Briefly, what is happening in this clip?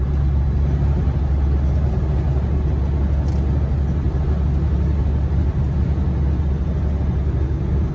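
Steady low drone of a semi-truck's diesel engine and road noise at highway speed, heard inside the cab.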